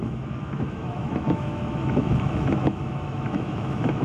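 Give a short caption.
Inside a car driving on a snow-covered road: steady engine and road rumble with frequent small knocks and clicks.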